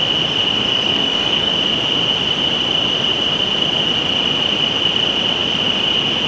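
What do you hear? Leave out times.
Crickets chirping at night in a steady, unbroken chorus on one high pitch.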